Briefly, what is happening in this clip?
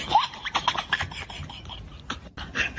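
A person's voice in rapid, rhythmic bursts with short pitch swoops, like breathy laughter.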